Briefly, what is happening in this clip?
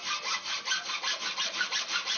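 Hand hacksaw cutting through an aluminium L bracket clamped in a bench vise, in quick, even back-and-forth strokes.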